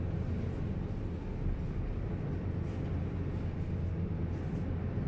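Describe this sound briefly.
City bus engine and road noise heard from inside the moving bus, a steady low rumble with an even engine hum.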